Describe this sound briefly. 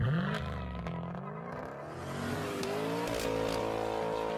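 Car engine revving: the revs climb in a few rising sweeps.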